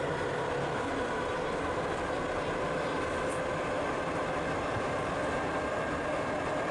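Historic Ečs metro car running on the line, heard from inside: a steady rumble of wheels on rails with a steady whine over it.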